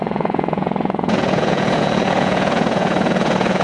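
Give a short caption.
Mil Mi-35 attack helicopters flying low, the main rotor beating over the whine of the turbine engines.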